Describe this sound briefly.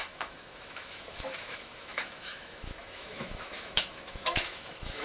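Children acting out a bear attack with props: scattered sharp knocks and bumps of handling on the floor.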